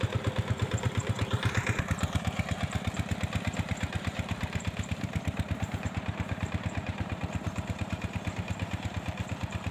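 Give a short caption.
Single-cylinder diesel engine of a hand tractor (two-wheel rice-paddy tractor) running steadily, slowly growing fainter. A few sharp clicks come through in the later part.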